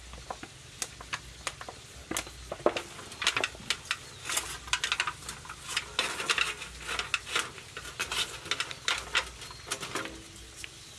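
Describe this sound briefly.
Metal wok being handled and scrubbed.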